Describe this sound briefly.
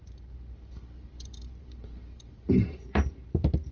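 Sharp metallic clicks and clinks of small steel parts being handled: a socket, bolt and small combination wrench as a nut is worked back off.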